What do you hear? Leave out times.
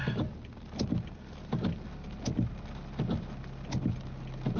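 Car windshield wipers sweeping back and forth in a quick, even rhythm, each stroke a short thump, over the car's steady low hum and heavy rain on the car, heard from inside the cabin.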